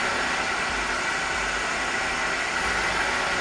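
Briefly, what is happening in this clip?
Mazak CNC lathe circle-milling notches into a brass part with a live-tooling end mill under flood coolant: a steady machine whir with coolant hiss.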